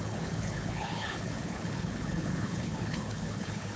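Steady hiss and patter of a park sprinkler's water spray falling on pavement, over a low, even rumble, with a faint brief voice about a second in.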